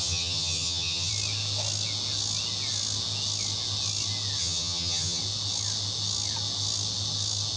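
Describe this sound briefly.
Dense insect chorus: a steady, evenly pulsing high-pitched buzz, with a few faint short chirps over it and a low steady drone beneath.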